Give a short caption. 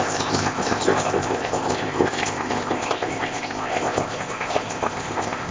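Freshly pressed orange juice pouring through a funnel into a plastic bottle: a steady stream of liquid that slowly gets quieter.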